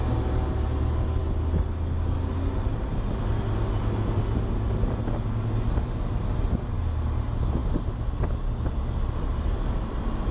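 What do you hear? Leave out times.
Race car engine running hard on track, its pitch rising and falling with throttle and gear changes, over steady road and wind noise, heard from inside the car.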